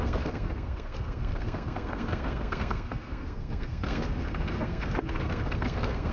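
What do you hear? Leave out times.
Steady, loud rumble of a mountain bike running fast down a dirt singletrack trail: tyre and frame noise over the ground mixed with wind buffeting the camera microphone.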